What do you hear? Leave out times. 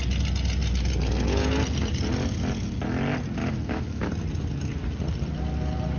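ATV engines running and revving hard in mud and water, with repeated rising revs over a low steady engine rumble.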